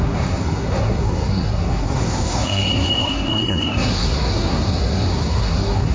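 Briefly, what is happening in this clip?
Metro carriage at a platform.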